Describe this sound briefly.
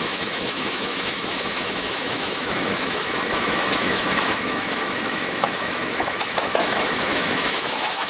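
Compressed-air gravity-feed spray gun with a 1.5 mm nozzle spraying epoxy primer, a steady hiss of air and atomised primer with a few brief dips.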